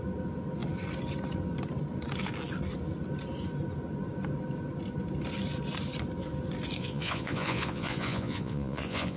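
Folded paper checklist leaflet being handled and unfolded: crinkling and crackling paper, busiest from about halfway to near the end, over a steady low hum.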